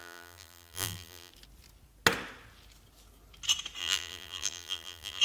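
Steel pistol parts of an HK USP Compact .45 knocking and clicking as the slide and barrel are taken apart during field-stripping. There is a knock, then a sharp click, then a run of ringing metal clinks near the end.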